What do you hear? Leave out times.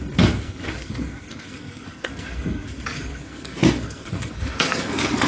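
Large hailstones striking hard surfaces.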